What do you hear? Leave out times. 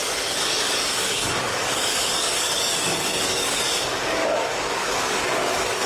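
Angle grinder grinding steel, a loud, steady, harsh hiss broken now and then by short pauses.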